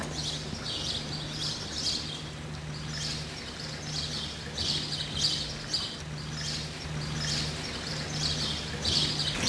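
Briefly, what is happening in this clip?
Small birds chirping in short, repeated calls, over the steady trickle of a small courtyard fountain.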